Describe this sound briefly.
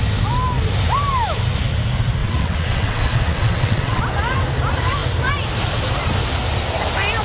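Boeing 747 jet engines running at low power as the airliner taxis.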